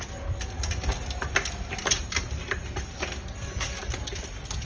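A child's bicycle with plastic training wheels rattling and clicking as it is pushed slowly over rough concrete, in irregular ticks over a low rumble.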